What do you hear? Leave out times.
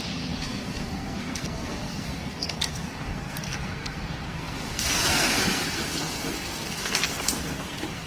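Concrete mixer machine's engine running steadily on the site.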